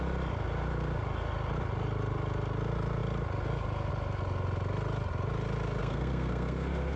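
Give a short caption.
A vehicle engine running continuously, its speed rising and falling.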